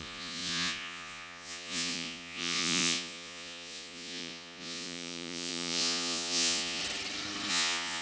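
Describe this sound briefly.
Honda CR125 two-stroke dirt bike engine revving up and dropping back again and again as it is ridden round the track.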